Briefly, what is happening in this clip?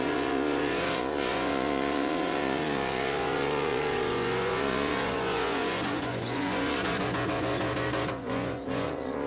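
Holden VH Commodore's LS3 Chev V8 held at high revs through a burnout, the revs wavering up and down continuously while the rear tyres spin and smoke on the pad.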